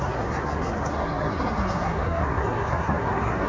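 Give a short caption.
Outdoor morning ambience: small birds chirping over a steady low rumble.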